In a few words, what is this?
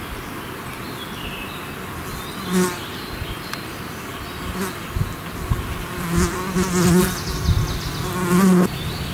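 insect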